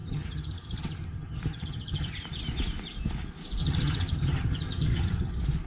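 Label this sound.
church bell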